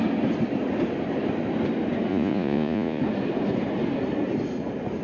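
Freight train of container wagons passing close by on the near track: a dense, steady rumble and clatter of wheels on rail that eases slightly as the last wagons go by near the end.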